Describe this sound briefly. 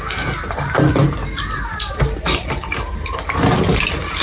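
Small clicks and taps of a plastic fork in a foam takeout box and of eating.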